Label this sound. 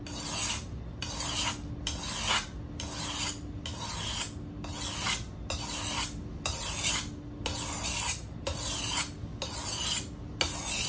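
knife sharpening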